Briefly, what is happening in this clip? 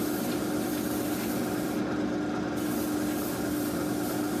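Mr Hobby PS-290 fan-cap airbrush hissing as it sprays surfacer primer.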